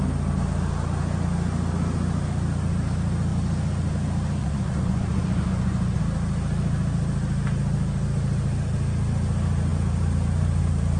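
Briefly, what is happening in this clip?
Mitsubishi Lancer Evolution VIII MR's tuned 4G63 turbocharged inline-four, a G-Force complete engine, idling steadily with a low, even note.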